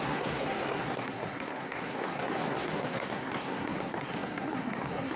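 Crowd applauding, many hands clapping at once; the clapping breaks out suddenly and keeps up steadily.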